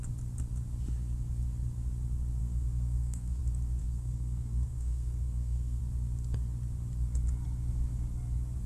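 Steady low electrical hum on the recording microphone, with a few faint keyboard keystroke clicks while the search term is typed. A single sharper key click comes about six and a half seconds in as the search is entered.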